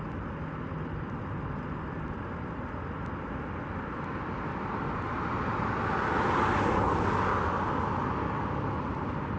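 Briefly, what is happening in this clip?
Road traffic: a steady hum of passing vehicles.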